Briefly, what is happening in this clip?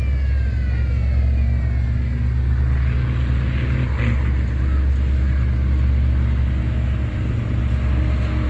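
Six-wheeled ex-military monster truck driving past close by, its engine rumbling steadily under a high whine.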